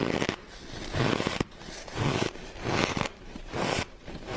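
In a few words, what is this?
ice chewing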